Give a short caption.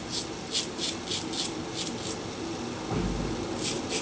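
Gillette Tech safety razor with a Gillette 7 o'clock black blade scraping through lathered stubble. Its short strokes come in quick runs of faint rasps.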